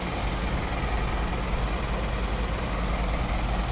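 Semi-truck diesel engine idling: a steady, even low hum.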